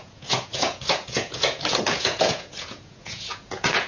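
Tarot cards being handled: a quick run of soft papery flicks from the deck for the first two and a half seconds, then a sharper snap near the end as a card is laid down on the spread.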